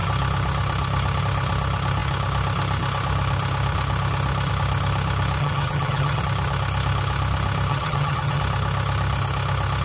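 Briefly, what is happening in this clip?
The original diesel engine of a Kubota DC60 combine harvester idling steadily, heard up close in the open engine bay.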